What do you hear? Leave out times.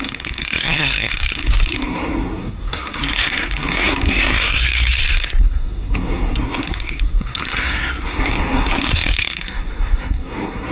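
Fishing reel being cranked in three stretches with short pauses, a faint whirr of its gears, as line is wound back in on a hooked shark.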